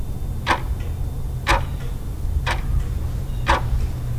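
Clock ticking about once a second, over a low steady hum.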